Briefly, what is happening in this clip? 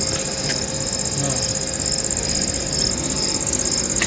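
Crickets chirping.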